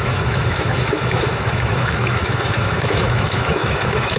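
Icelandic Sheepdog puppies pawing and lapping at the water in a plastic wading pool: small splashes and a few sharp clicks, two of them near the end, over a low steady rumble.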